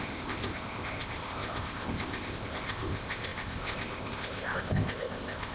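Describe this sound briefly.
Ride-on live-steam model locomotive running across a bridge, with steam hissing and wheels clicking on the track.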